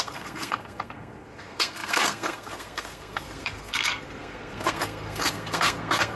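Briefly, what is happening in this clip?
Steel tongs and a fork scraping and tapping on a steel baking tray while aluminium slag is handled, giving a string of irregular sharp clicks and scrapes.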